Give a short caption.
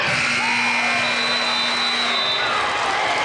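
Crowd voices and shouting echoing through a gymnasium during a basketball game, with a basketball bouncing on the court floor.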